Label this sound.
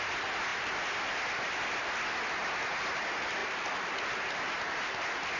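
applause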